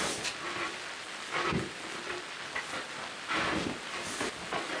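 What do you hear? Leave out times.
Cardboard and sheets of paper being handled and laid down on a braided rug.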